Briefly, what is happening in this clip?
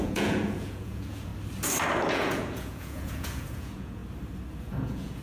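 Three short knocks, each trailing off in a rustle, from a large sheet and wooden roller bar being handled on a wooden easel.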